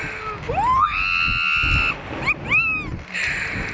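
A girl screaming on a slingshot thrill ride: a shriek that rises and is held for about a second, then a shorter squeal, with wind rushing over the microphone.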